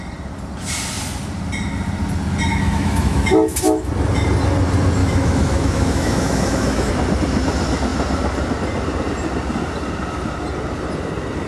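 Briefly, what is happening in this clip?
Amtrak Superliner passenger train led by a P42DC Genesis locomotive passing close by at speed.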